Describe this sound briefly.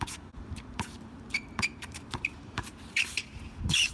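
Basketball bouncing and sneakers squeaking on an outdoor hard court during one-on-one play, with a series of sharp knocks and short high squeaks.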